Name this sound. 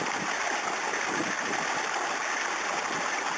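water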